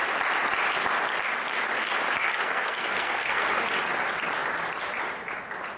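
Audience applauding, starting abruptly and fading out near the end.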